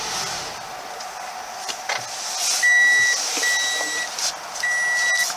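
A 2016 Toyota RAV4 Hybrid's lights-on reminder chime sounds, starting about two and a half seconds in. It is a steady high beep, about half a second long, repeated about once a second, four times. It signals that the car is switched off with the headlights still on. There is a single click about one and a half seconds in.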